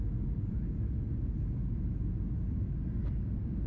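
Steady low rumble of a Boeing 737-800's CFM56 engines and airflow, heard inside the cabin from a window seat beside the wing.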